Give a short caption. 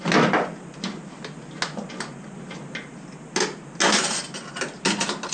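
Aluminium intake pipe being worked off its couplers and lifted out of the engine bay.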